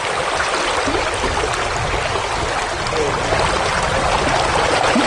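Creek water running steadily, an even rushing wash with no breaks.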